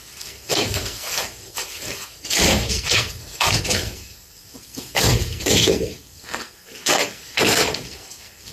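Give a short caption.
Stacked thin, dry flatbreads and a cloth being handled: irregular rustling and crinkling as the sheets are lifted, stacked and wrapped.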